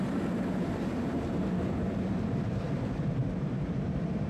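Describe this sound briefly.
Korean diesel railcar running.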